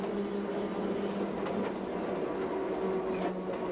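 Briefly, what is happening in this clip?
Electric tram running on street track.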